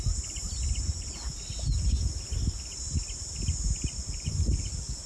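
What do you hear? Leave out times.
Insects in grassland.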